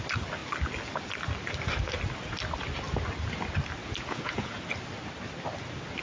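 Close-up chewing and lip smacking from a person eating rice and chicken: scattered soft, wet clicks, thinning out in the second half.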